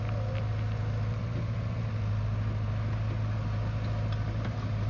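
Cat E120B excavator's diesel engine running steadily with a constant low hum while the machine pushes a tree over.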